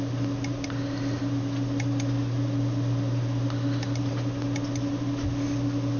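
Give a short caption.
Computer mouse clicks, a dozen or so, light and irregularly spaced, over a steady low electrical hum.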